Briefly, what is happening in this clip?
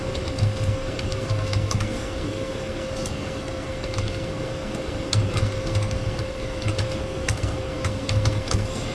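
Typing on a computer keyboard: light key clicks in irregular spurts with short pauses between them. A faint steady hum runs underneath.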